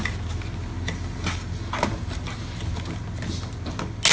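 Plastic screen bezel of an Acer TravelMate B113 laptop being pried off by hand: faint ticks and creaks as its snap clips are worked loose, then one sharp loud snap near the end as a clip pops free.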